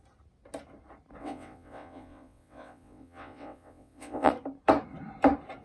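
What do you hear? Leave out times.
Strings being unwound and removed from a baroque violin: irregular clicks and ticks as the wooden pegs turn and the slack strings tap against the instrument. There are a few louder knocks, and a faint pitched ringing from the loose strings.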